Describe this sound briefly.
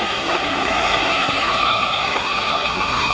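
Nuremberg U-Bahn DT3 train arriving at a platform and slowing, with the rumble of its wheels and the whine of its traction motors. The whine is a stack of tones that slowly falls in pitch as the train decelerates.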